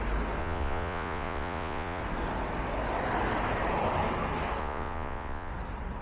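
Street traffic: a vehicle passing close by, its noise swelling to a peak about three and a half seconds in and then fading, over a steady low rumble.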